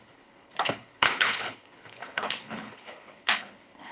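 A handful of sharp plastic and metal clicks and clatters as the amplifier's rear panel and fuse holder are handled on a workbench, the loudest a little over a second in.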